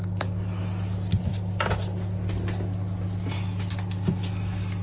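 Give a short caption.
A few faint clicks.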